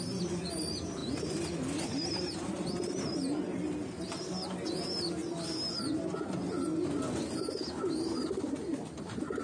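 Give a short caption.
Several domestic pigeons cooing, their low calls overlapping throughout.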